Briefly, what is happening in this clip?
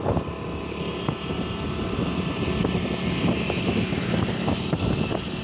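A vehicle's engine running steadily on the move, a steady hum over a rough, fluttering rumble.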